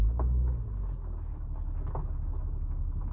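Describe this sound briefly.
Toyota Camry's engine idling, a steady low hum heard inside the cabin.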